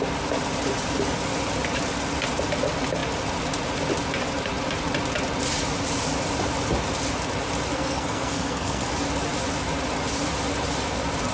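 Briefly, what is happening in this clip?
Fried rice being stir-fried in a nonstick wok: a plastic spatula scrapes and taps against the pan over a steady hiss and hum.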